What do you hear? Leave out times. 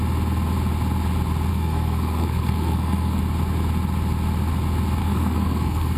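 Cessna 172's piston engine and propeller droning steadily in level flight, heard from inside the cockpit as a deep, unchanging hum.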